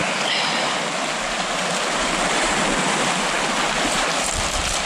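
Lake Superior waves washing steadily onto a rocky cobble shore, with wind. A plastic bag crinkles briefly near the end.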